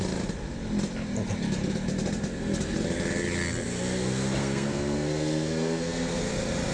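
Modified classic Vespa two-stroke engine with a case-mounted ('intake tanam') intake, heard from the saddle while riding. Its revs climb steadily through the second half as the scooter accelerates.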